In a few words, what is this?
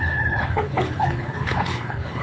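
rooster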